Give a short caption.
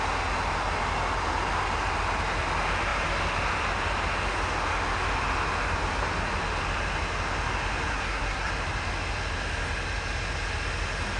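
Steady rumble and hiss from a standing freight train with its diesel locomotives running, holding even throughout.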